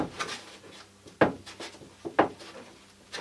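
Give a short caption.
Plywood wing-root frame on a model airliner being slid along carbon wing tubes and pressed home against the fuselage's wing box: a handful of light wooden knocks and scrapes.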